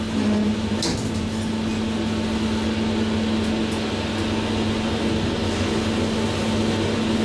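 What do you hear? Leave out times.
Traction elevator car starting off and travelling through the shaft.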